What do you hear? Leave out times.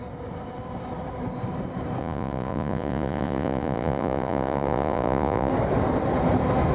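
Class 66 diesel locomotive.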